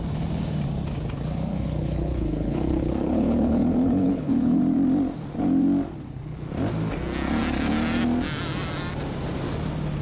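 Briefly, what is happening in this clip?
Yamaha YZ motocross bike engine ridden hard.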